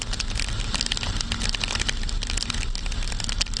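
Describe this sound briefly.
Steady rush of wind and tyre spray from a car driving on a wet road, picked up from outside on the car's trunk, with a low rumble underneath. Raindrops and spray crackle rapidly against the camera.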